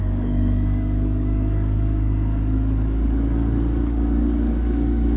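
Boat's outboard motor running steadily at cruising speed, pushing the boat across the lake.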